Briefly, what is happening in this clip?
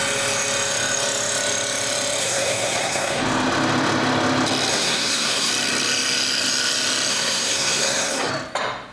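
Wood lathe spinning an elm blank while a turning tool cuts it from a sawn octagon toward a round cylinder, a steady cutting noise over the running lathe.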